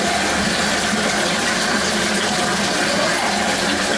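Water running steadily from a wall tap into a plastic basin as the basin fills.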